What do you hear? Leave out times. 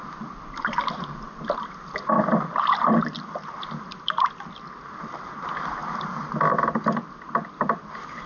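Water sloshing against a fishing kayak's hull.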